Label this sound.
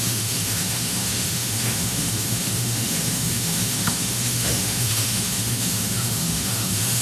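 frying pan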